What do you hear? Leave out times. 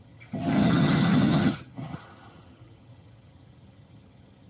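A sleeping person snoring.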